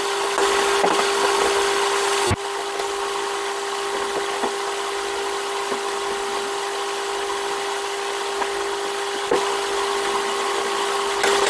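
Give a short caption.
A steady mechanical hum runs throughout while bedding is handled.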